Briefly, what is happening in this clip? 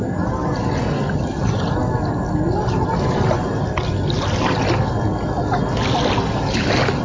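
Small splashes and dribbles of river water as a child plays with her hands at the water's edge, a few short splashes standing out over a steady low rumble.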